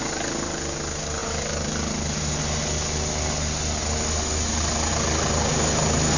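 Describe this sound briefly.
Eurocopter EC145 helicopter approaching and landing, its turbine and rotor growing steadily louder with an even rotor beat.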